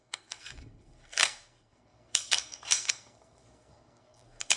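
Glock 22C pistol being handled for takedown: sharp metal-and-polymer clicks and clacks from the slide and frame as they are worked by hand, about eight at uneven intervals.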